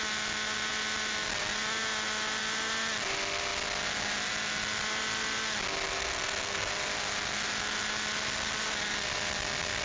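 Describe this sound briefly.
Formula F1600 race car's engine heard from on board at racing speed, revving hard, its pitch climbing and dropping back several times with gear changes and lifts for corners, over steady wind and road noise.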